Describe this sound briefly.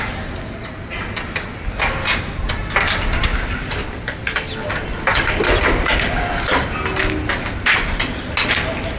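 Irregular light clicks and taps from the nuts and bolts on a steel column formwork box being loosened, a few sharper knocks among them.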